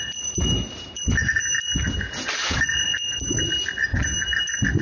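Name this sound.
footsteps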